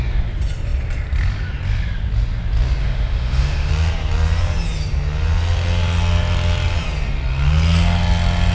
two workers operating a weed-whacker, removing dense bushes from a concrete water canal. (Roland r-07)
województwo wielkopolskie, Polska, 22 October, 11:38